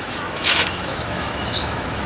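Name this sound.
newspaper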